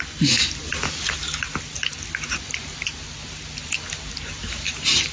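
A cat chewing and licking a small piece of feta cheese, with faint, quick wet clicks and smacks of its mouth.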